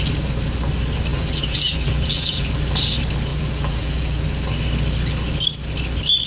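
Piezoelectric ultrasonic scaler with a slim 1S tip scaling deposits off a plastic typodont tooth: a high-pitched scratchy squeal with a hiss that surges and fades, dropping out briefly near the end. This squeal comes from the vibrating tip on the typodont's plastic and is not heard when the scaler is used on real teeth.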